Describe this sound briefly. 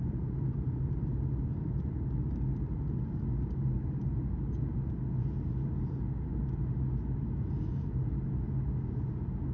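Steady low drone of an airliner cabin: jet engine and airflow noise, unchanging in level.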